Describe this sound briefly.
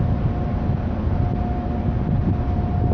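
Low rumble of a large container ship passing close by, mixed with wind buffeting the microphone.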